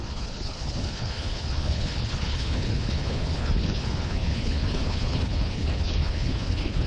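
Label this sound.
jet engine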